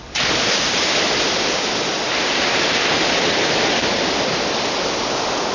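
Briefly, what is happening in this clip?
Surf on the beach.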